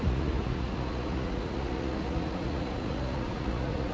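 2006 Chevy Silverado pickup engine idling: a steady low hum.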